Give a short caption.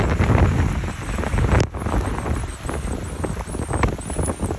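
Heavy rain with wind rumbling on the microphone and drops striking close by as many irregular sharp taps, over the hiss of cars on the wet road.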